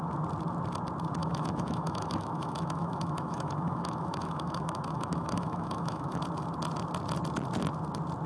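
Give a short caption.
Ford Mondeo Mk3 heard from inside the cabin: steady engine and road noise from the car on the move.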